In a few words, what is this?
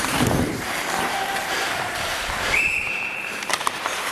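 whistle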